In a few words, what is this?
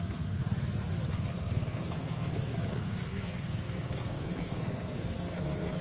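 vehicle engine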